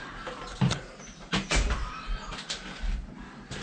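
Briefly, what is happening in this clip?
A door being handled and walked through: a handful of scattered knocks and clicks from the door and footsteps on a wooden floor.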